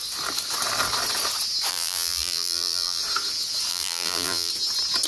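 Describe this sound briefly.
Insects buzzing in a steady high-pitched drone, with scattered faint clicks and rustles of leaves and handling.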